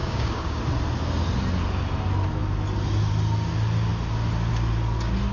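Cars driving past on a city street, their engines running with a steady low hum; one engine's note rises a little about halfway through as it speeds up.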